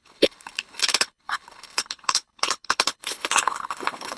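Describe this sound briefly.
Plywood birdhouse panels handled and fitted together by hand: wood sliding and rubbing against wood, with scattered light knocks and taps as the pieces are set in place.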